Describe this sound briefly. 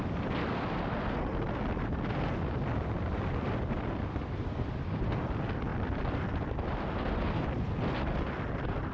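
Wind buffeting the built-in microphone of a GoPro Hero 7 Black while cycling: a loud, steady rushing that swells and dips unevenly.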